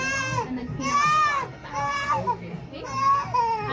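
Five-month-old baby crying in a run of high, arching wails, about four in quick succession, upset just after having her ears pierced.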